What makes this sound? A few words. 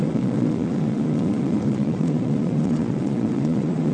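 jet engine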